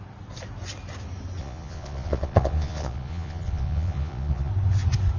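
Paper gift bag rustling and crackling as a Pomeranian puppy shifts about inside it, with a scatter of sharp crinkles over a low rumble.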